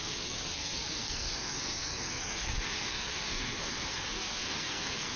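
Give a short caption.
Waterfall rushing steadily, a continuous hiss of falling water with a thin high steady hiss on top.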